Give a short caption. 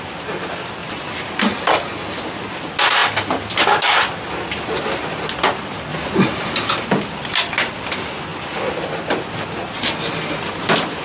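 Metal hand tools clinking and knocking in irregular, scattered strikes.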